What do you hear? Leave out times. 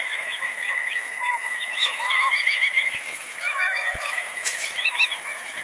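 A flock of geese honking, with many calls overlapping continuously.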